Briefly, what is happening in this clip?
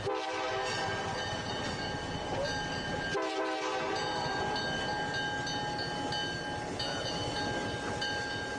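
EMD SW-800 switcher locomotive running.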